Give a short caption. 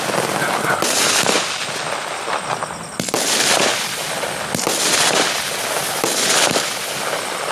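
A 120-shot sky shot cake firing shell after shell.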